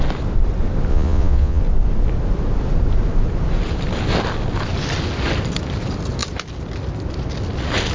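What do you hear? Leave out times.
Small stick campfire catching and crackling, with scattered sharp pops and snaps, while gusts of wind rumble on the microphone.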